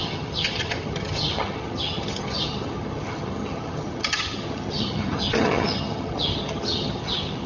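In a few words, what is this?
ratchet wrench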